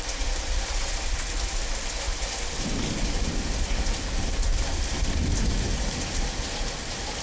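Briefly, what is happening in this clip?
Steady rain falling, with two long rolls of thunder.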